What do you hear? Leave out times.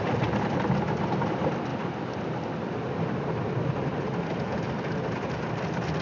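Car wash water jets and soapy spray pelting a car's windshield and body, heard from inside the cabin: a steady rushing, rain-like drumming with a few sharp taps.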